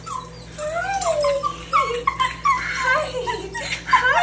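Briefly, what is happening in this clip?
Puppy whining and crying with excitement in a reunion greeting.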